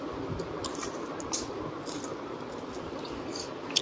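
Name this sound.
eating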